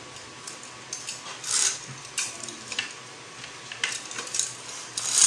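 Window-blind hardware being handled: plastic brackets and a bead chain clicking and clinking, with short rattles about one and a half seconds in and again near the end.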